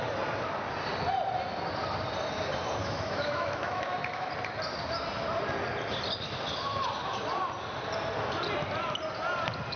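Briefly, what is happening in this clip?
Live indoor basketball gym sound: many spectators and players talking and shouting, echoing in a large hall, with a basketball bouncing on the hardwood court.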